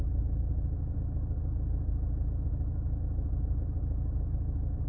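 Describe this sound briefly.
Diesel Toyota RAV4 engine idling steadily, heard inside the closed, sound-insulated cabin as a low, even hum. The cabin measures about 47 dB(A) at idle, which the owner calls very quiet.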